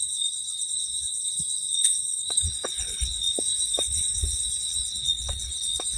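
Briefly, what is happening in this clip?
Crickets chirping in a steady, high-pitched, finely pulsing trill.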